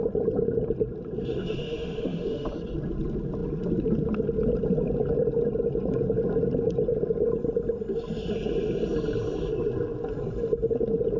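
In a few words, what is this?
scuba bubbles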